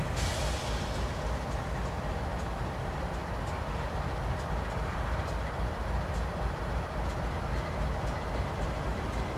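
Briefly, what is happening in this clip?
Diesel freight train running past.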